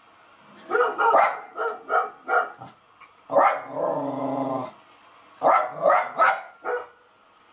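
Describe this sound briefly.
Small white dog barking over and over in short, sharp, irregularly spaced barks.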